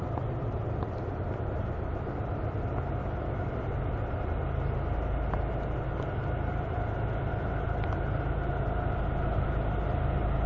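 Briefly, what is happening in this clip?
BNSF diesel freight locomotives approaching at the head of a loaded grain train.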